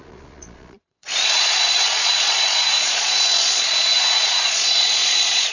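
5-in-1 hot air styler running: the rush of its fan with a steady high motor whine. It starts sharply about half a second in and cuts off just before the end.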